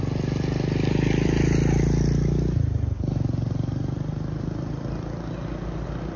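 Motorcycle engine approaching and passing close by, loudest about one and a half seconds in, its pitch dropping as it goes past; an engine keeps running more quietly after that.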